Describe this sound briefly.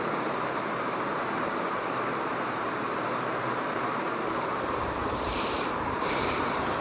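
Steady, loud rushing background noise with no speech.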